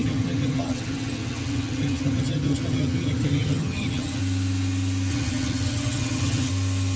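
COSMEC FOX 22 S CNC machining centre running with a steady, unchanging hum.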